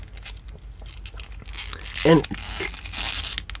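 Small plastic clicks and rubbing as a plastic hat is worked onto the head of a 5-inch action figure by hand, a tight fit that is slightly difficult to pop on.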